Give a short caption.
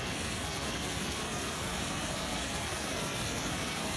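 Steady, even rush of water from a small waterfall pouring over rocks into a stony streambed.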